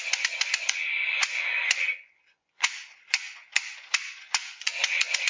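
Toy revolver firing a rapid gunfire effect: sharp clicks about seven a second over a steady hiss. It stops briefly about two seconds in, gives a few spaced shots, then runs rapid again.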